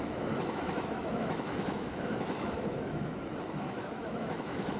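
A train running past, a loud, steady noise.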